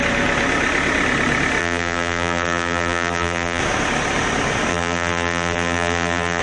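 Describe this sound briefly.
Band sawmill running steadily.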